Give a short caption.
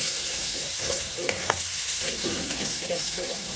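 Cabbage and carrot strips sizzling in a non-stick wok as they are stir-fried with a wooden spatula, with a few sharp scrapes and taps of the spatula against the pan.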